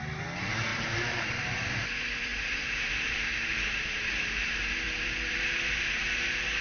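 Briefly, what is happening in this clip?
Sport quad ATV engine revving hard as it plows through creek water and mud.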